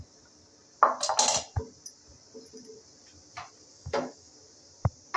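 Metal kitchen utensils clattering against a metal cooking pot: a loud clatter about a second in, then a few separate lighter knocks.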